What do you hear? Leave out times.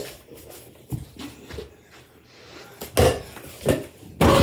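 Sharp knocks of a small ball on an over-the-door mini basketball hoop and the door.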